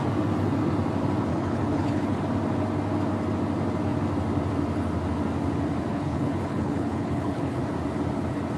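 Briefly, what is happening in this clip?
Steady drone of a Volvo VNL 670 semi truck's diesel engine and tyre noise on a snowy road, heard from inside the cab while driving at speed.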